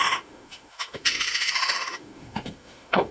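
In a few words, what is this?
handsaw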